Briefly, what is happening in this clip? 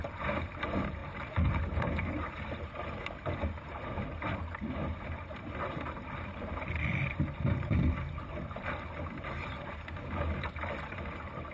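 Water rushing along a Thistle sailing dinghy's hull as it sails heeled through choppy water, with wind on the microphone.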